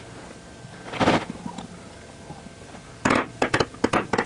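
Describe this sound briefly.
Hammer tapping a pin punch to drive pins out of a Van's aircraft door handle assembly: clusters of quick, sharp taps.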